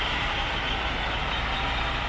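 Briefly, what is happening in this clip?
A semi-truck tractor's diesel engine runs steadily as the truck rolls slowly past.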